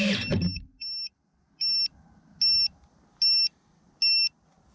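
FPV quadcopter's brushless motors running, then cutting off about half a second in. After that, the quad's buzzer beeps steadily, one short high beep a little under every second, the lost-model alarm of a disarmed quad.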